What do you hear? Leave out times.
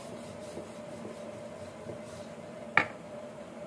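A wooden rolling pin rubs back and forth as it rolls out paratha dough on a rolling board, over a steady low hum.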